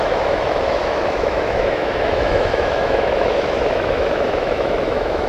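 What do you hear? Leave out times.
Boeing 787's Rolls-Royce Trent 1000 turbofan engines at taxi power, a steady hum as the airliner taxis toward the runway.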